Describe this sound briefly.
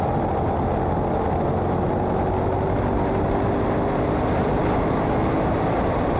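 KTM 950 SMR's V-twin engine running at steady road speed, its pitch drifting only slightly, under a loud, even rush of wind and road noise on the bike-mounted camera's microphone.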